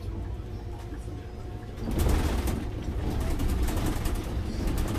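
Inside a Scania OmniLink three-axle biodiesel bus on the move: steady engine and road hum. About two seconds in it gives way to a louder rough rumble with rattling and clattering from the wheels and body as the bus rolls over a bumpy stretch of road.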